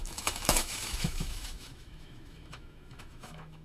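Clear cellophane wrap being crinkled and pulled off a trading-card box. The crackling is loudest about half a second in and thins to a few faint rustles over the last two seconds.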